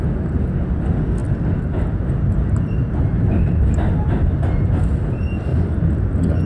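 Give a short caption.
New York City subway train running, heard from inside the car: a steady low rumble of wheels on the rails.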